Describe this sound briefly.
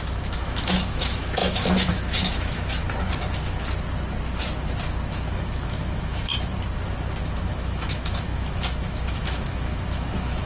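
Scattered light clicks and taps of sculpting tools being handled on a work table: a wooden modelling tool and metal loop tools picked up and set down.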